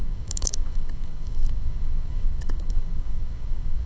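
A few faint clicks over a low steady hum, the clearest cluster of clicks about half a second in.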